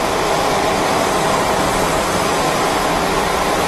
Gargarish، Tripoli، Libya - Street Ambient from Balcony
Zoom F8N, DPA mics, 92Khz